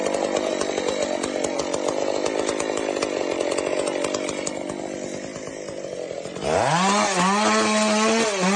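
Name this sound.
chainsaw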